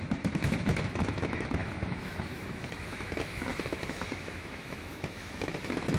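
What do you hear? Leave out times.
Aerial fireworks display.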